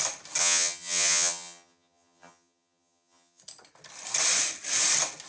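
Silver Reed knitting machine carriage pushed back and forth across the needle bed, knitting rows: each pass is a short sliding sound, three passes in quick succession, a pause of about two seconds, then three more.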